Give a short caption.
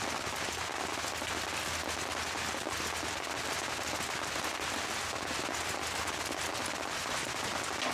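Steady rain, many close drops striking a surface in a dense, even patter.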